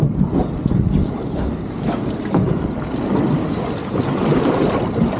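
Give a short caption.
Wind buffeting the microphone in irregular gusts over the steady wash of ocean water around a small fishing boat.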